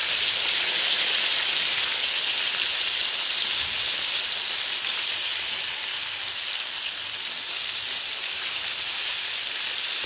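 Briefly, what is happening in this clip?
Flour-coated fish fillets frying in shallow oil in a pan, a steady sizzle.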